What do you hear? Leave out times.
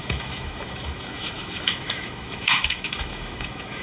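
A small dog's harness being put on and fastened: faint rustling and small clicks.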